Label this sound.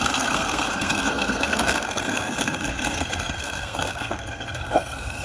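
ducted fan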